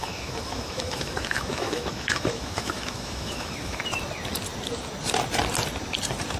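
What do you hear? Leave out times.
A dog eating soft cake from a woven mat.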